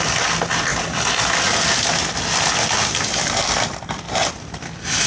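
Plastic mailer bag crinkling and rustling in irregular crackles as it is handled and pressed by hand.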